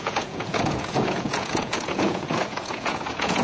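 Many fish leaping out of the river and splashing around and against a boat: a dense, irregular patter of splashes and knocks.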